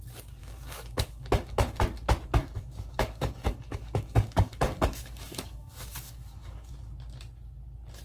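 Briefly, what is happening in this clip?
Magazine paper being handled, torn and crinkled by hand.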